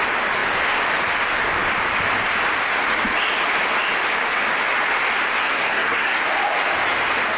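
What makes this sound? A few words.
applause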